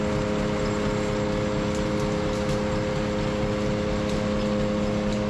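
Gold-mill processing machinery running steadily: an even mechanical drone with a strong low hum and a few higher steady tones, over water washing across a shaker table's riffled deck.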